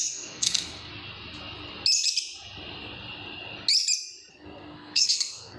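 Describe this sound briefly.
Caged rosy-faced lovebirds giving loud, shrill, high-pitched chirps.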